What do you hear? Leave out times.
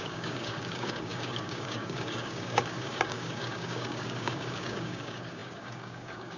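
FAMAG spiral dough mixer running steadily as its spiral hook kneads pizza dough in the steel bowl, with a steady motor hum and occasional light knocks.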